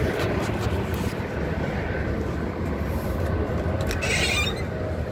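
Steady low rumble of a running vehicle, with a short hiss about three and a half seconds in.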